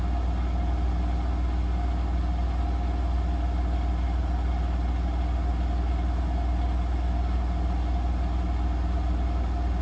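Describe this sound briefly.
Profilo Premium-9 front-loading washing machine drum spinning during its final spin with an unbalanced load.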